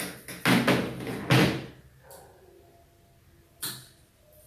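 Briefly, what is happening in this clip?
Several short bursts of rustling and scraping handling noise as the bonsai's branches and its coil of training wire are worked by hand.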